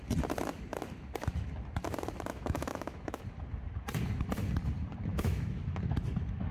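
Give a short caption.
Aerial fireworks display: a rapid barrage of shell bursts going off, bangs and crackle over a continuous low rumble.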